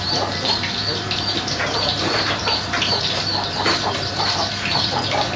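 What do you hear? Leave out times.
Hot oil crackling and sizzling in a wok as a fish patty fries, a dense run of small pops.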